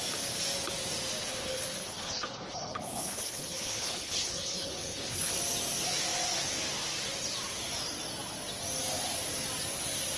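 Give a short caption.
Outdoor background noise.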